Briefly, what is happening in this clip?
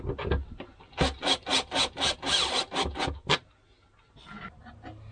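Cordless drill-driver sending screws into the wooden mounting plate of a small 12-volt extractor fan.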